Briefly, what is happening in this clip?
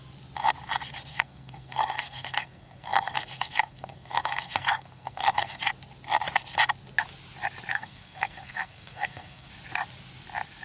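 Cooking noises: a run of quick scrapes, taps and crunches of a utensil working food in a frying pan.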